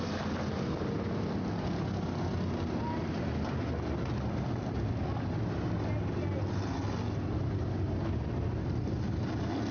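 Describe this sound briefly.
A field of Road Warrior-class dirt-track race cars running laps under race power, their engines making a steady, loud, continuous din with no break.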